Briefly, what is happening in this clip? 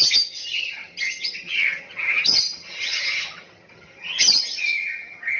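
Young lovebird singing: a busy string of high, sharp chirps.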